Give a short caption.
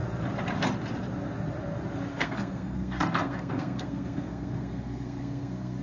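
Sumitomo hydraulic excavator's diesel engine running steadily.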